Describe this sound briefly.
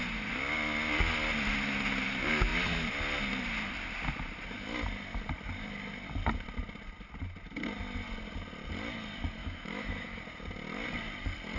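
Dirt bike engine revving up and down as the throttle is opened and closed, pitch rising and falling again and again, with rough rumble and wind noise on the helmet-mounted microphone.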